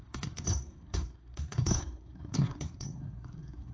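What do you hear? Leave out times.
Two Beyblade spinning tops (Rock Leon and Samurai Ifrit) whirring in a plastic stadium and clacking against each other again and again.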